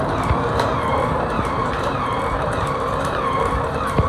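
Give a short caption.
Battery-powered walking toy horse's motor and gears whirring, the whine wobbling up and down in pitch in a regular cycle with each stride.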